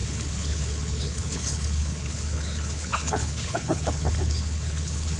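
A quick series of about six short animal calls, a little after the middle, over a steady low rumble.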